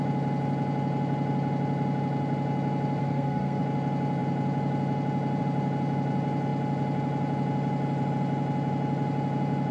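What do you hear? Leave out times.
Alexander-Dennis Enviro 300 single-deck bus engine idling steadily.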